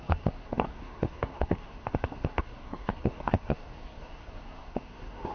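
Footsteps on a stony dirt path: a quick, irregular run of crunches and thumps that thins out over the last two seconds.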